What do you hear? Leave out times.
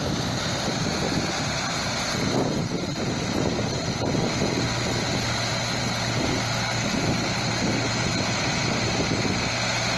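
Massey Ferguson tractor's diesel engine running under load, driving a tractor-drawn straw reaper that cuts wheat stubble and blows the chopped straw into a trolley.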